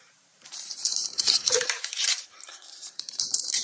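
Foil trading-card pack wrapper crinkling as it is handled, then cut open with scissors near the end, giving sharp crackling snips.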